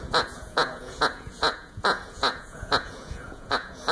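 A squeaky dog toy squeaking over and over as a Newfoundland dog chews it, about two or three squeaks a second, with a short break about three seconds in.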